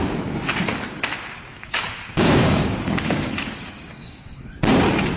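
Ground fireworks and firecrackers going off on pavement. Three loud bursts of dense crackling come about two and a half seconds apart, each dying away, with sharp single pops and short high falling whistles in between.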